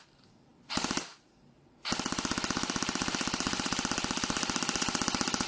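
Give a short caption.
G&G ARP9 2.0 airsoft electric gun (AEG) firing on full auto, its gearbox cycling rapidly.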